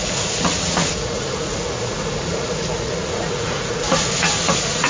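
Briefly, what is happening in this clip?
Bean sprouts, onion and garlic sizzling on a hot flat-top griddle while two wooden spatulas stir and toss them, with frequent sharp clacks of the spatulas striking the plate.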